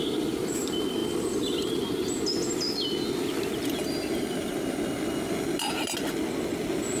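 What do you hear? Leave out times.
Steady low rush of a gas canister camping stove burning under a pot of water.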